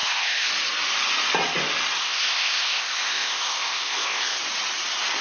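Hot mustard-oil tempering sizzling steadily in a nonstick wok as mashed cooked vegetable is tipped in and stirred with a wooden spatula, with a short scrape about a second in.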